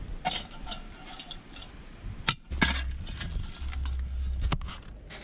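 Metal clinks and knocks of a cast-iron camp oven and its lid being handled on campfire coals: a handful of sharp strikes, the loudest about two and a half seconds in.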